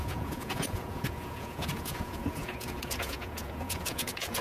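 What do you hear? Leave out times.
Hand tools and metal parts handled while taking the front wheel off a motocross bike.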